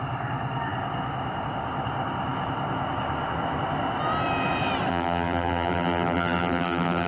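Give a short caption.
Pakistan Railways GE U20C diesel-electric locomotive pulling a passenger train out of the station.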